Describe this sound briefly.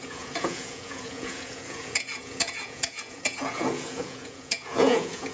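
Metal spoon stirring and scraping onions frying in oil inside an aluminium pressure cooker, with sizzling underneath.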